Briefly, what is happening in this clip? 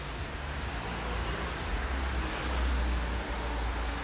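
Road traffic on wet asphalt: cars passing with a steady rush of tyre hiss, over a deep, uneven rumble.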